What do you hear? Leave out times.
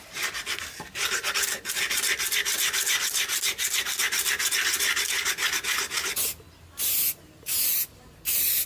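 An angle grinder with a sanding disc runs against the steel blade.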